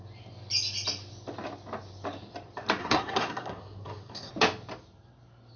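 Short plastic clicks and knocks of an ink cartridge being handled and pushed into place in a Canon inkjet printer's carriage, with a brief rustle about a second in and the sharpest click a little after four and a half seconds.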